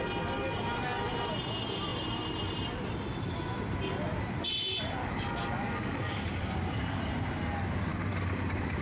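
Busy street traffic with passers-by talking. A vehicle horn sounds steadily for about three seconds near the start, and a short, high horn beep comes about halfway through.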